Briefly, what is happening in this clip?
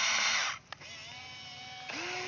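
Huina remote-control toy excavator's small electric motors whining as the boom, arm and bucket move, stopping and starting with short pauses.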